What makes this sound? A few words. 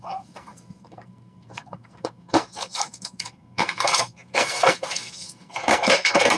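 card packaging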